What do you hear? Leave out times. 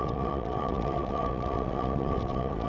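Wind rushing over a bike-mounted action camera's microphone while riding at about 22 mph, with road and tyre rumble underneath and a steady, high-pitched whistle.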